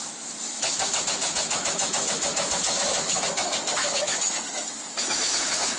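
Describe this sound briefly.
Excavator-mounted hydraulic breaker hammering the concrete of a motorway overpass in rapid, steady blows.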